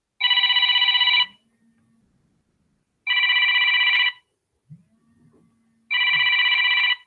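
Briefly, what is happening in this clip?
Telephone ringing.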